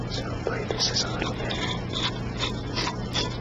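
A man whispering softly close to the microphone in short, broken fragments, over a steady low hum and hiss from a cheap, noisy recorder.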